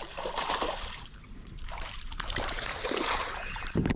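Water splashing and sloshing at the surface beside the boat, with a short low thump near the end.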